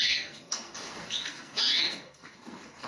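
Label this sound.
canary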